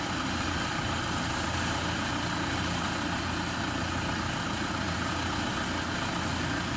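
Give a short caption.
Kubota combine harvester's diesel engine idling, a steady low running sound that does not change.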